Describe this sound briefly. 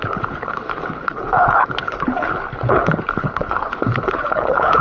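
Underwater ambience on a coral reef as picked up by an action camera underwater: a steady muffled hiss with constant fine clicking.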